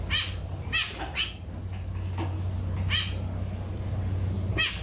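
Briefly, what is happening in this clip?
Small birds chirping.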